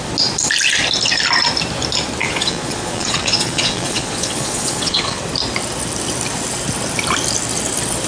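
Diet Coke poured from a bottle into a tall glass, loudest as the soda first splashes in about half a second in, then a quieter pour with scattered fizzing ticks as the glass fills. Faint overall.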